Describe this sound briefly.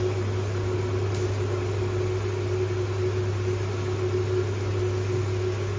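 A steady mechanical hum with a faint higher tone held over it, at an even level, and a few faint light clicks.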